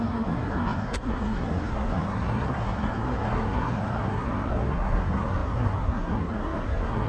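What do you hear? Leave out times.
Steady wind rush on the microphone of a bicycle-mounted action camera while riding, mixed with traffic noise from the roadway alongside. Scattered light ticks sound through it.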